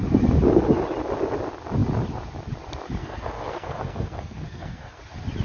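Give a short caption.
Wind buffeting a phone microphone, swelling and fading in gusts.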